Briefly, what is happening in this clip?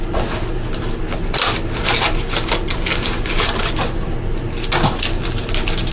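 Hands unwrapping a foil-wrapped Topps Triple Threads trading card pack and its cardboard box: irregular crinkling, tearing and rustling.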